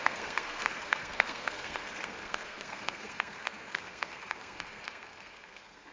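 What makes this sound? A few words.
applause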